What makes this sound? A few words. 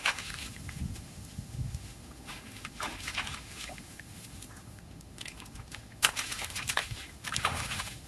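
water splashing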